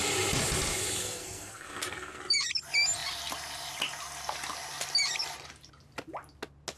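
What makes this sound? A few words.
toilet flush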